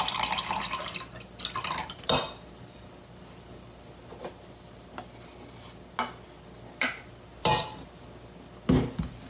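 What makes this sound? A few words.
pouring water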